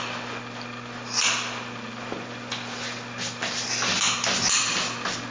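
Scissors snipping through hair in a few short, sharp snips, one about a second in and a cluster near the end, over a low steady hum.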